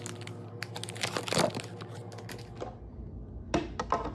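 Paper butter wrapper crinkling and small knocks as butter is handled. Near the end come several sharp plastic clicks as the clear lid is fitted onto the food processor bowl.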